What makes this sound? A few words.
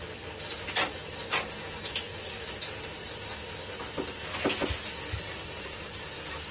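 shower spray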